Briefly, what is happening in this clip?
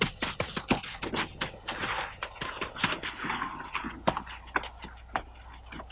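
A whip lashing a man in a flogging.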